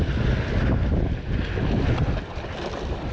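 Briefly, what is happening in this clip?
Wind buffeting the microphone over sea surf washing and foaming against shoreline rocks; the noise swells and eases unevenly.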